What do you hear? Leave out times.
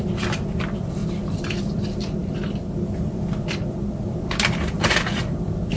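Plastic zipper bags crinkling and rustling softly, with a few light clicks, as hands push sprigs of fresh herbs into them.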